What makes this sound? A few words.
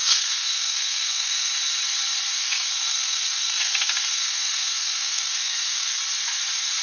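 vacuum cleaner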